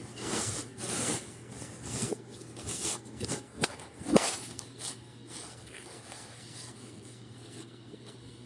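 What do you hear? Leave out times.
Hands pressing and rubbing play dough on a hard tabletop.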